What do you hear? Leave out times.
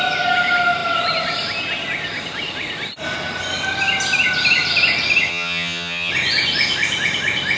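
Birds chirping and trilling in woodland, many quick high calls overlapping, with a longer held lower note in each half.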